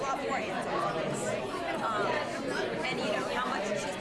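Speech: a woman talking close by, over the background chatter of other people in a busy room.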